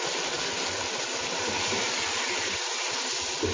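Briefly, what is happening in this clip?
Boneless chicken in a tomato-and-yogurt masala sizzling in a pot, a steady frying hiss, as a spatula stirs the just-added yogurt into the gravy. The yogurt is cooking down into the masala.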